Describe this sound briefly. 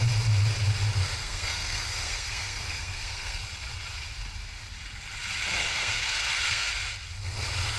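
Skis carving on freshly groomed corduroy snow.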